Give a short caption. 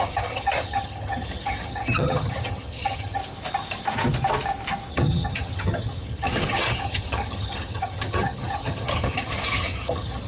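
Scattered knocks and clacks of sawn wooden boards being handled and set down on a plank floor, over a steady high insect drone.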